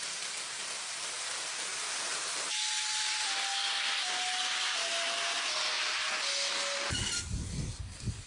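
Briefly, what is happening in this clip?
A cordless drill with a round brush attachment scrubbing a foam-soaked carpet car floor mat: a steady scrubbing hiss under a motor whine that shifts in pitch in steps and drops step by step in the later part.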